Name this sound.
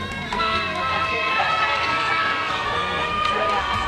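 cheering team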